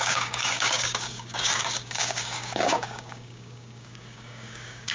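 Cardboard toy packaging handled and turned over in the hands: a run of scrapes, rustles and taps for the first three seconds or so, then quiet apart from one more tap near the end, over a faint steady low hum.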